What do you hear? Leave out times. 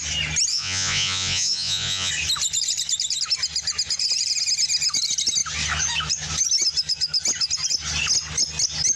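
A flock of rosy-faced lovebirds chattering in a cage: a dense, continuous stream of high-pitched chirps and twitters from many birds at once. A steady low hum runs underneath.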